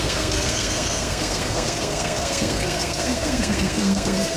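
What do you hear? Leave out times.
Steady rushing background noise, like running water.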